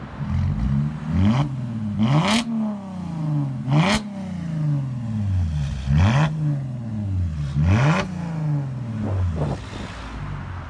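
A Mercedes C350's 3.5-litre V6 is revved in a series of quick blips through a straight-piped exhaust with an X-pipe and no mufflers. Each rev climbs sharply to a loud, raspy peak and then falls back, about six times over.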